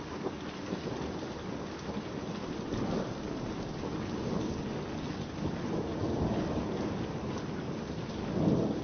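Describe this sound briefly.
Heavy rain falling steadily, with thunder.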